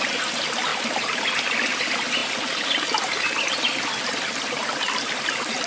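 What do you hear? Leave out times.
Running water, a steady even rush with small splashing and trickling throughout.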